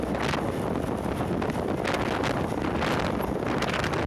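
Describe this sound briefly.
Wind buffeting the microphone of a camera on a moving motorcycle.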